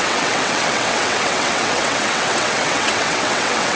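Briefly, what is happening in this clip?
Steady rain falling, an even hiss that holds level throughout.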